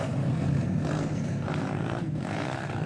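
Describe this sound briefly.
Dirt bike engines running and revving hard as a trail bike climbs a steep, muddy bank under load.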